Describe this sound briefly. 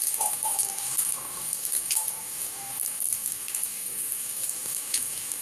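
Rain falling steadily: an even hiss with many small, irregular ticks of raindrops hitting nearby surfaces.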